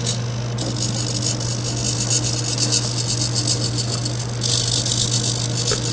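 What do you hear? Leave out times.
Two SG90 micro servos moving a pan-tilt camera mount.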